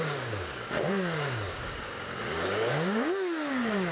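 Motorcycle engine revving in three throttle blips: two short ones that drop away quickly, then a longer climb to a peak followed by a fall back down as the sound fades.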